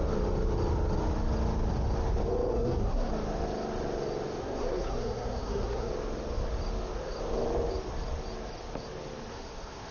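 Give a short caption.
2018 Ford F-150's 5.0 V8 through a Borla ATAK exhaust, fading into the distance as the truck drives away, rising briefly a few times as it goes. Insects buzz in long on-and-off pulses in the background.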